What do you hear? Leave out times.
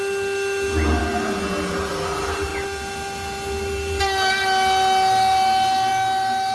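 CNC router spindle whining at a steady high pitch while a two-flute BAP300R cutter with PCD inserts face-mills aluminium at 1 mm depth of cut.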